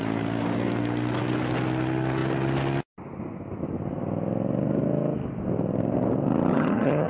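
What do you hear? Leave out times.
Motorcycle engine running at a steady pitch.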